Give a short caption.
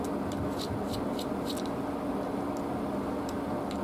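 Scattered small metallic clicks and light scrapes of a precision screwdriver turning the screws of a folding knife's handle and handling its parts. Under them runs a steady low hum.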